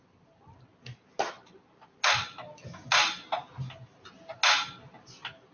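A run of sharp, irregular clicks and knocks of hard plastic and metal, with about three louder clacks in the middle. They come from handling a portable butane camping stove and its gas canister while setting it up.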